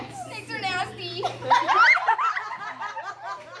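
Young people's laughter and excited high-pitched squeals, with a loud rising shriek about two seconds in.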